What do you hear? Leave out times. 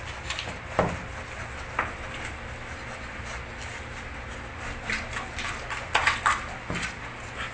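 Belgian shepherd puppies' claws and paws clicking and pattering on a tiled floor as they walk and play, with scattered light taps and a few louder knocks, over a steady low hum.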